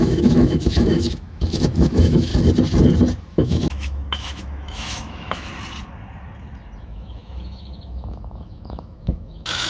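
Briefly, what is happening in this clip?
Granite pestle grinding coarse salt and chopped wild garlic leaves in a granite mortar: a gritty rubbing and scraping.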